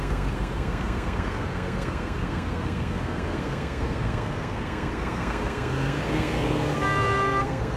Peak traffic rhythms, BauAs Otto-Braun-Str., Berlin, Germany - Rush hour traffic rhythms, ticking lights, tyres on rails
One of the busiest corners in Berlin. Trams rumble and clatter heavily across steel rails, tyres flap rhythmically over the tram tracks, cyclists pass in droves, pedestrians wait patiently. All movements are controlled by the lights that tick, red, yellow, green, directions, speeds and timings. It looks fluid, but is very disciplined. Almost everyone does exactly as expected. Impressive social/cultural agreement found less in other cities.
9 September, 17:19